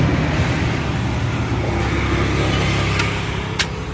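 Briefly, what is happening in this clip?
A heavy knife chopping through a walking catfish into a wooden log chopping block: a couple of dozen sharp chops at irregular intervals.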